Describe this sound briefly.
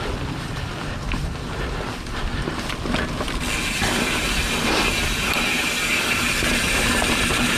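Mountain bike riding down dirt singletrack.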